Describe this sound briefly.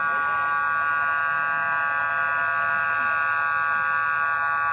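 A loud, steady buzzing drone with many overtones that does not change in pitch.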